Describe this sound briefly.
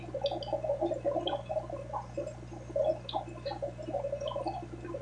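Aquarium water bubbling and gurgling steadily, with scattered small drip-like pops and a constant low hum underneath.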